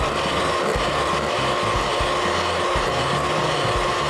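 Electric hand mixer running steadily at an even pitch, its twin beaters whipping egg whites in a glass bowl. The whites are at the soft-peak stage and are being beaten on toward stiff peaks.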